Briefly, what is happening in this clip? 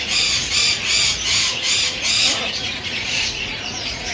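A dense chorus of many small birds chirping and squawking without pause, with a few lower gliding calls.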